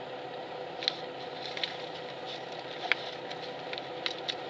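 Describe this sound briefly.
Inside a highway bus that is standing still: the idling engine gives a steady hum, broken by a few sharp clicks and rattles.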